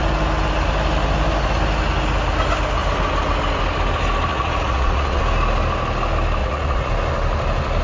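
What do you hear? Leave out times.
Heavy diesel engine of construction machinery running steadily, a deep drone with a steady higher whine over it.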